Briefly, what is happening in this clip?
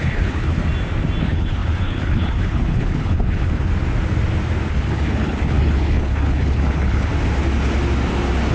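Diesel engines of large farm tractors running in a slow convoy as they approach, a steady low rumble mixed with street traffic.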